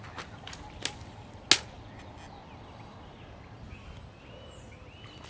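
Footsteps in gumboots crunching through frost-covered grass, with a handful of sharp snaps, the loudest about one and a half seconds in. A small bird chirps a few short arching notes near the middle.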